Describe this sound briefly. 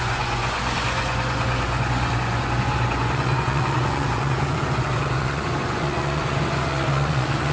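Heavy diesel engine of a construction vehicle running under load, its speed rising and falling.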